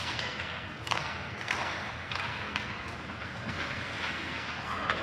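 Ice hockey play on a rink: a sharp crack about a third of half a second in, then repeated scraping hisses of skate blades carving the ice, coming every half second or so.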